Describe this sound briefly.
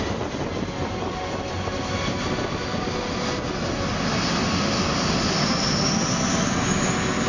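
Jet engines of a jetBlue Airbus A320 (IAE V2500 turbofans) running as the airliner rolls along the runway.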